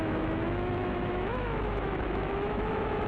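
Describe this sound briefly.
FPV racing quadcopter's motors and propellers buzzing loudly. The pitch rises and falls constantly as the throttle changes through the laps.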